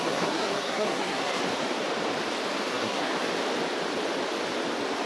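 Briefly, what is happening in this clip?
Ocean surf.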